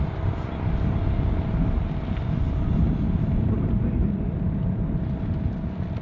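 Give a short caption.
Wind rumbling on the microphone in open air, with a faint steady motor hum over it that wavers in pitch early on, from a distant 250-size brushless FPV racing quadcopter in flight.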